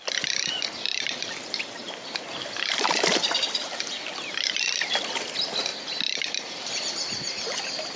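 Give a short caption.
Garganey calling.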